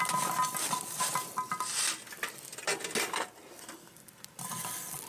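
Lit charcoal briquettes poured from a metal chimney starter onto the cast-iron lid of a 14-inch Dutch oven, clattering in a rapid run of clinks and knocks with a metallic ring. The clatter eases off about three seconds in, and a few lighter clinks follow near the end.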